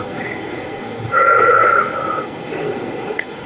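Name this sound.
breathing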